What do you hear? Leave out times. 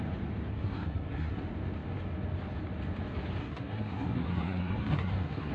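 Scania K230UB city bus heard from inside the passenger cabin while under way: its rear-mounted five-cylinder diesel engine runs continuously with road and tyre noise.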